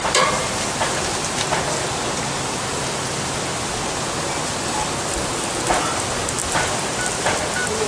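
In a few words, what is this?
barbecue tongs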